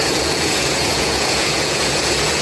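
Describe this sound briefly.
Scattered sharp metal knocks and taps from work on welded steel box frames, including a quick run of several knocks.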